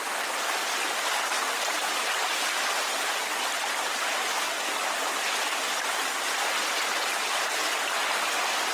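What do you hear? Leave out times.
Water lapping with rain falling: a steady splashing hiss, dotted with many small splashes and drips.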